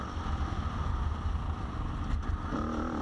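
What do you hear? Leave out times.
Motocross bike engine revving up and down over and over.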